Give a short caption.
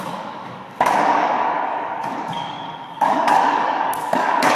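Racquetball rally: a string of sharp cracks as the racquet strikes the ball and the ball hits the walls and floor. Each crack rings out in the court's long, hollow echo.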